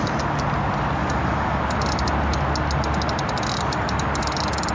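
Fishing reel's click check ticking rapidly and unevenly as line runs on and off the spool during the fight with a hooked salmon, over a steady rush of river and wind noise.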